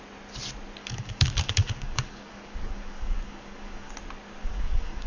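Computer keyboard and mouse clicks: a quick run of clicks in the first two seconds, then low thuds toward the end.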